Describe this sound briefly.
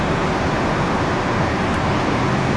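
Steady outdoor background noise like passing traffic.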